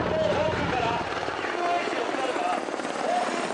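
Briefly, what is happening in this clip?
UH-60JA Black Hawk helicopter flying low overhead.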